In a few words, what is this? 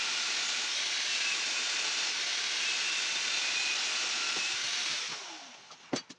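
power tool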